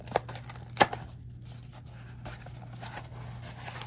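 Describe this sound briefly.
Blind-box packaging being torn open and crinkled by hand.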